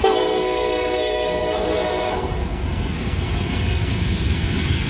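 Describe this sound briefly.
CSX SD70 freight locomotive's air horn sounding several notes at once.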